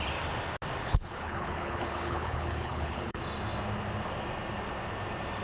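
Outdoor background: a steady hiss with a faint low hum, and a short high chirping trill that comes three times, roughly every two and a half seconds. The sound drops out briefly a couple of times.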